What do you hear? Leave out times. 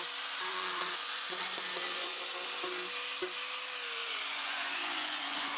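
Handheld angle grinder with a sanding disc abrading an HDPE geomembrane around a patch, roughening the surface before extrusion welding; its pitch dips and recovers as it is pressed on and lifted.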